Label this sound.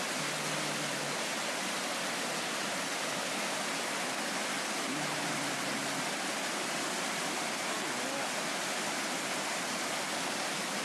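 creek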